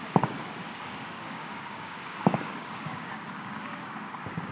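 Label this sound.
fireworks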